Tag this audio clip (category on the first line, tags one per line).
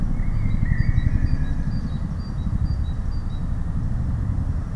Soundscapes > Nature
meadow
natural-soundscape
nature
phenological-recording
soundscape